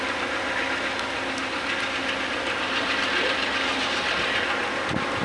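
Amtrak P42DC diesel locomotives idling while the train stands at the station, a steady engine hum. Two brief low thumps come near the end.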